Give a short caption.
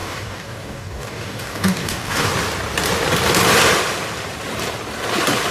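Leafy vines and branches rustling and snapping as they are pulled down and torn by hand, in a series of separate bursts with a few sharp cracks.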